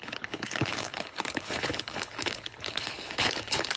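Plastic poly mailer bag crinkling and crackling irregularly as it is handled and shifted.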